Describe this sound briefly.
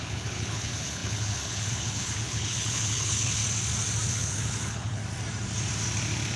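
Diesel engine of a Pakistan Railways HGMU-30 diesel-electric locomotive running as the train approaches, a steady low hum that slowly grows louder.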